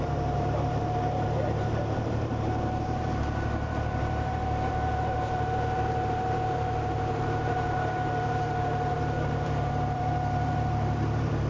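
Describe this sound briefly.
Inside a 2006 New Flyer D40LF city bus at expressway speed: the steady low drone of its Cummins ISL diesel engine, with a high drivetrain whine that slowly rises in pitch.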